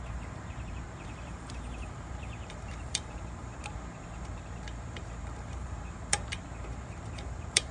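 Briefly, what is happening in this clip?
A few sharp metal clicks as a nut driver works the wire terminal screws on an electric motor's wiring board.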